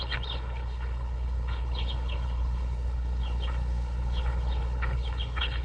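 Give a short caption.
Small birds chirping in short, high, falling notes.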